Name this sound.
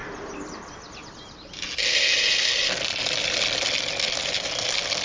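water pouring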